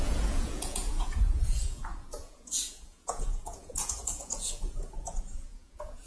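Typing on a computer keyboard: a string of irregular keystroke clicks from about two seconds in, after a low rumble at the start.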